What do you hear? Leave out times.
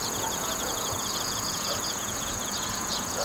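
Singing insects in summer grass: a steady high-pitched trill with rapid trains of chirps over it.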